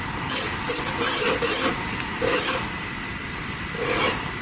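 Mitsubishi Hi-Uni HB pencil scratching on Kent paper in about six short, light strokes: the first faint guidelines of a sketch. Most of the strokes come in the first three seconds, with one more near the end.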